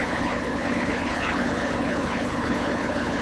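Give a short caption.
Handheld shower head spraying water onto houseplant leaves in a bathtub: a steady hiss of running water, over a steady low hum.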